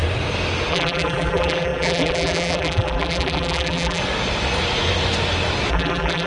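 Dassault Falcon 8X business jet's three tail-mounted turbofan engines running steadily as the jet rolls along the runway.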